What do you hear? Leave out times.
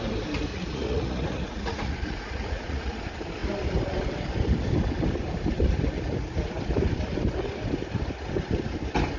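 Outdoor street ambience: wind rumbling on the microphone over a running vehicle engine, with scattered voices and a few short knocks.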